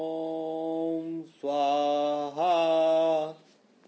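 A male voice chanting a mantra in long held notes. One long steady note breaks off about one and a half seconds in, then come two shorter held notes, the last rising at its start, and the chant fades out just before the end.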